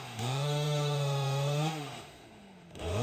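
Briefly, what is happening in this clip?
Husqvarna 395XP two-stroke chainsaw at full throttle cutting wood, its pitch wavering and dipping as the chain bites. It comes in bursts.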